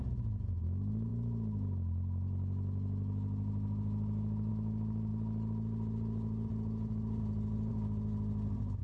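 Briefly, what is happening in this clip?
1972 Triumph Spitfire's four-cylinder engine heard right at the twin tailpipes of its Monza sports exhaust, cruising at a steady note.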